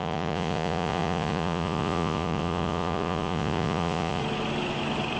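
Copper wire-drawing machines running in a factory hall: a loud, steady mechanical hum with several held tones. About four seconds in, the low tone drops away and a higher hiss comes up.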